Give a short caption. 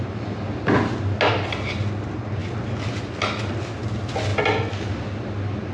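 Steel tire irons clinking and knocking against each other and the wheel rim as a dirt bike tire's bead is levered over the rim in small bites: about seven sharp, unevenly spaced clicks.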